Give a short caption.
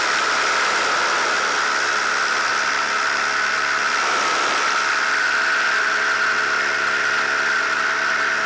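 Paramotor engine and propeller running steadily in flight: a loud, even drone with a steady high whine over it.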